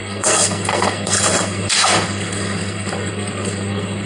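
Metal spoon scraping and stirring halved brinjals, shallots and garlic in hot oil in a metal kadai: a few strokes in the first two seconds, the loudest near two seconds in, then a light sizzle of the frying vegetables.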